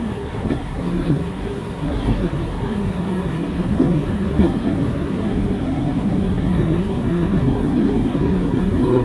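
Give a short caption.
Car driving, heard from inside the cabin: a steady low engine and tyre rumble that grows gradually louder, with a few light knocks and rattles.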